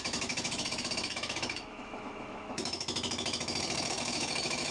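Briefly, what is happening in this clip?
Bowl gouge cutting a spinning, out-of-round holly bowl blank on a wood lathe: a rapid, even chatter as the tool strikes the high side of the blank on every turn. It comes in three bursts.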